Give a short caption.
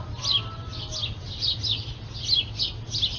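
A chorus of songbirds chirping rapidly and continuously.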